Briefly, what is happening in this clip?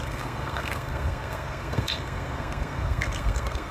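Close mouth sounds of chewing, with soft wet squishing as siomai dumplings are pulled apart by hand, made of scattered small clicks.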